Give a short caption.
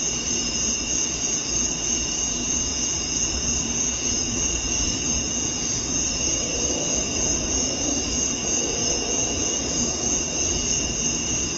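Night chorus of crickets trilling steadily at several pitches, the highest a fast pulsing trill, over a low steady background noise.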